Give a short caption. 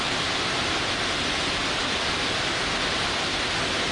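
Loud, steady hiss: even noise spread across the whole range, with no tones, breaks or separate sounds.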